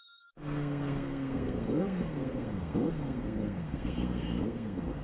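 Benelli 600 motorcycle's inline-four engine running steadily, then revved about three times roughly a second apart, each blip shooting up in pitch and falling back. The sound cuts out briefly at the very start.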